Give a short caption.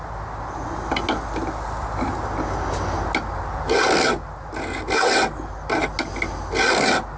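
A hand file rasps across the hardened steel of an old worn-out file clamped in a small vise, cutting cross notches to make broach teeth.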